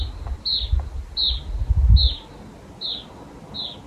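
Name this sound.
bird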